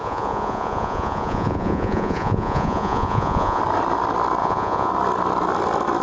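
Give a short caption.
Skateboard wheels rolling over block paving.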